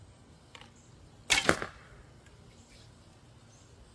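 A traditional bow shot with a thumb draw: the string leaves a wooden thumb ring and snaps forward about one and a half seconds in, two sharp strokes in quick succession.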